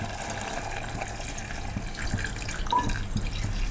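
Water pouring from a steel tumbler into mutton curry in a pressure cooker, a steady splash into the gravy, with a short click about three seconds in.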